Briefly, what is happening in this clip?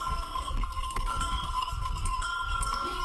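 Bells on a grazing sheep flock clinking and ringing without a break, the many bells blending into a steady jangling chime.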